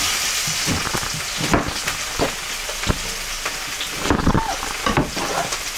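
Chicken breast frying in a pan with a steady sizzle, over which a kitchen knife strikes a cutting board in about eight irregular chopping strokes.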